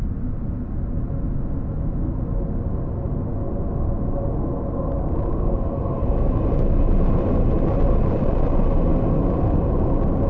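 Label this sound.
rumble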